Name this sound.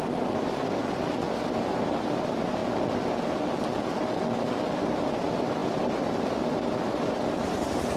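engine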